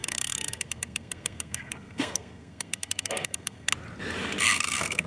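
Multiplier catfish reel ratcheting in fast, even runs of clicks as the line is worked under the load of a large wels catfish. There are two runs of clicks, through the first second and again near three seconds in, and two short hissing rushes, the louder one about four to five seconds in.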